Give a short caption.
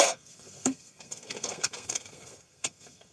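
Plastic bags rustling and metal pots and dishes clinking as they are handled, in scattered short knocks and rustles.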